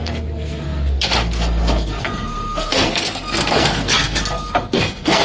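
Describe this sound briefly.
Truck engine running with heavy knocks and clatter.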